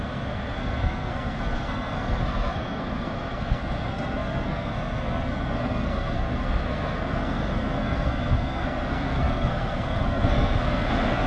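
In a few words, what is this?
truck engine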